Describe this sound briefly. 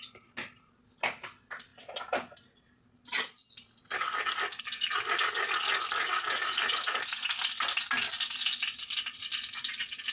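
Seeds spluttering in hot oil in a nonstick kadai, the tempering stage of a stir-fry: a few scattered pops.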